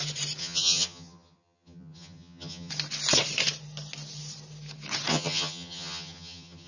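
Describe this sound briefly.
Pages of a small paper instruction booklet being turned and handled by hand.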